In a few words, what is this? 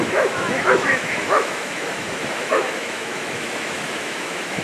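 dog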